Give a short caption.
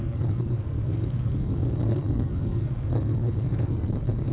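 Distant cruise ship's engines: a steady low drone heard across the water as the ship passes.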